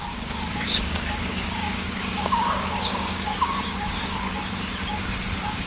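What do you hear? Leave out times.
Wild-area ambience: insects trilling steadily on high continuous tones, with repeated short bird chirps.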